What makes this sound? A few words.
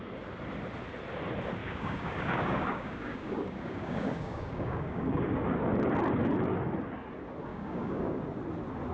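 jet aircraft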